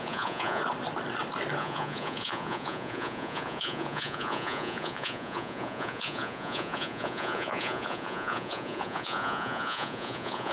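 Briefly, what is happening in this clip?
A person chewing food with their mouth: frequent short, sharp wet clicks and smacks at an irregular pace.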